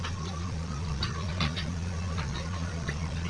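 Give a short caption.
Computer keyboard keys clicking at an uneven pace as text is typed, over a steady low hum.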